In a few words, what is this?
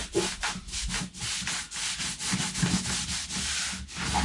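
cloth rubbing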